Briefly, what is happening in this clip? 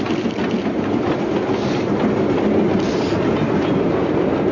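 Steam locomotive working hard with a passenger train, a steady rhythm of sharp exhaust beats as it approaches. As it draws near the sound grows louder, and the coaches rumble past with their wheels clicking on the rails.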